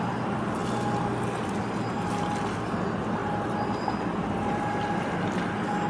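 Harbour ambience: a steady low engine drone from ship traffic under an even wash of background noise, with a thin faint tone that comes and goes.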